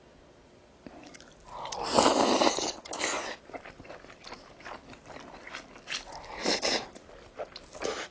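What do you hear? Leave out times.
Close-miked eating: chewing and biting of Korean king dumplings and freshly made green onion kimchi.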